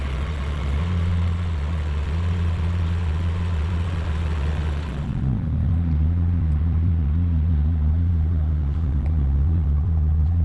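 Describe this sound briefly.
BMW M2 Competition's twin-turbo straight-six, fitted with TTE740 turbos and an Akrapovic Evolution exhaust with downpipes, idling with a deep, steady drone. Its note steps up briefly a few times, on light throttle.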